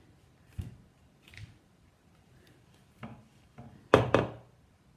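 Handling noises from a PVC pipe wrapped in rolled newspaper sticks: a few light knocks and paper rustles, then two louder knocks close together about four seconds in as the pipe is laid down and turned on the glass tabletop.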